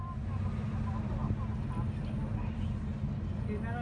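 Steady low rumble of a moving road vehicle's engine and road noise, heard from on board, with faint voices in the background.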